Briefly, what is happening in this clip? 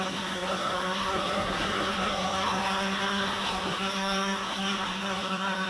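RC Timer S1100 octacopter's eight electric motors and propellers whining in flight.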